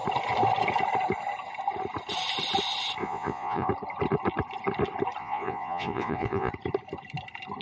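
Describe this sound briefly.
Scuba diver breathing through a regulator underwater.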